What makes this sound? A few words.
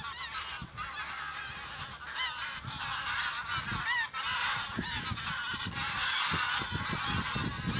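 goose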